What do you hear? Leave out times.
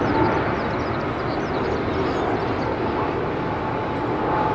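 Jet engine noise from a Boeing 787-8's GEnx turbofans at takeoff power: a broad, steady rush that slowly fades as the airliner climbs away.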